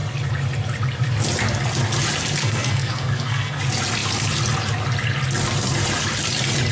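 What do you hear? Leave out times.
Tap water running and splashing into a stainless steel sink, with irregular splashes as a baby chimpanzee plays under the stream.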